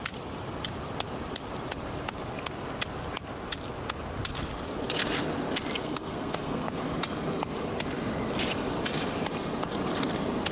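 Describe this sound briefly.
A hand-held stone knocking and scraping against rock and mussel shells.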